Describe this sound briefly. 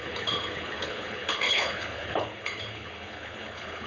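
Hands handling kneaded puri dough in a glass bowl, with several light clinks and knocks of glass bangles and the bowl, over a steady frying hiss from a covered kadhai of peas on the gas stove.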